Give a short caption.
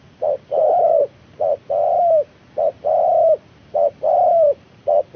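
Spotted dove giving its bowing coo to another dove over and over.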